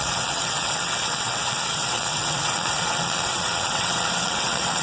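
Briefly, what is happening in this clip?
Garden hose spraying water onto potted plants: a steady hiss of spray.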